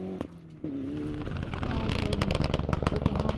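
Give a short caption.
Mitsubishi Lancer Evolution rally cars at full throttle.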